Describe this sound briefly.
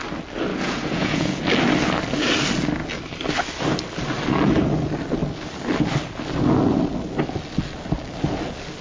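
Large porous sponges squeezed and kneaded by hand in a basin of foamy laundry-detergent water: wet squelching with crackling foam and dripping, splashing water, coming in irregular squeezes.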